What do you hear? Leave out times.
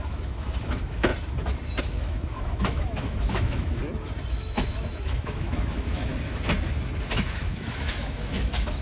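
Local passenger train running, heard from an open carriage window.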